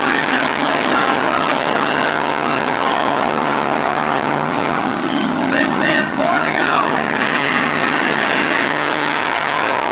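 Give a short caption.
Winged dirt-track sprint cars racing, their V8 engines running hard together.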